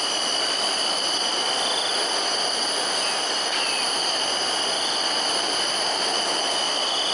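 Steady insect chorus: several high-pitched tones held without a break over a soft hiss, with a couple of faint short chirps near the middle.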